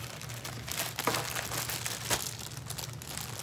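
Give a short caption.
Clothing packaging crinkling and rustling as a garment is handled and unwrapped: a run of irregular soft crackles.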